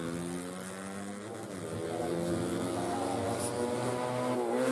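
Four-stroke 130cc underbone race motorcycle engine running hard at high revs. Its pitch dips and recovers about one and a half seconds in, climbs steadily, then drops and rises again sharply near the end.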